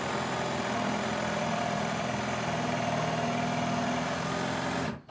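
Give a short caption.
Einhell TE-CD 18 Li-BL cordless brushless drill in high gear boring a 35 mm Forstner bit into a wooden board, its motor running steadily under load as the bit cuts.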